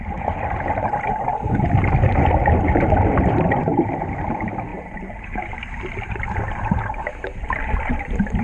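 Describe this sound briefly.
Scuba divers' regulator breathing, heard underwater.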